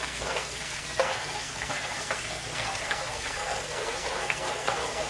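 Chicken wings sizzling in hot oil alongside a spoon stirring a thickening cheese sauce in a nonstick pan, with wet stirring strokes and an occasional light tick of the spoon.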